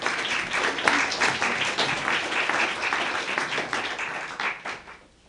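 Audience applauding with many hands clapping, thinning out and dying away about five seconds in.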